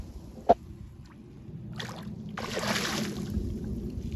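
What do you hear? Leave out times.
Lake water splashing and sloshing in several separate bursts as a hooked fish thrashes at the surface while being reeled in, over a low steady rumble.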